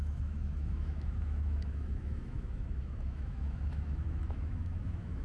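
Outdoor park ambience: a steady low rumble of wind buffeting the microphone over road traffic, with a single sharp click near the end.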